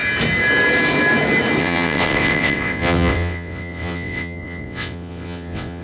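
Stockholm metro train's sliding doors closing: a steady high warning tone sounds while the doors run shut and meet with a heavy thud a little past two and a half seconds in. The tone stops about two seconds later.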